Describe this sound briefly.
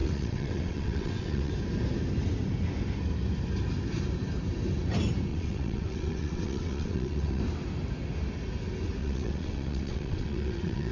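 Freight train's covered hopper cars rolling past, a steady rumble and clatter of steel wheels on rail.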